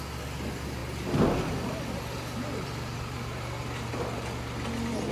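Street sound dominated by a vehicle engine idling steadily, a low even hum, with voices in the background. Two brief louder noises stand out, about one and a half seconds in and near the end.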